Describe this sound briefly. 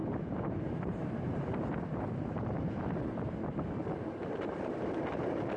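Wind buffeting the microphone out of the window of a moving steam-hauled passenger train, over the train's steady running noise as it crosses a steel girder bridge.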